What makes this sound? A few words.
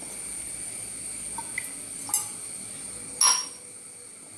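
cooking pot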